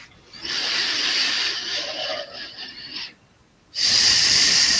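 A person's slow breathing picked up close on a microphone: two long, quiet breaths, each lasting about two and a half seconds.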